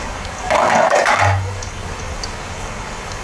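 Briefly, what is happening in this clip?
Onion and garlic frying in oil in a steel wok, a faint steady sizzle.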